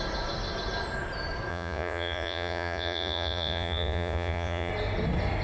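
Outdoor ambience: a steady low rumble and background hiss, with several high-pitched chirping trills coming and going above it.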